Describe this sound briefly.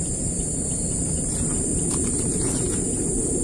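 Steady high-pitched insect chorus, crickets or similar, over low background noise.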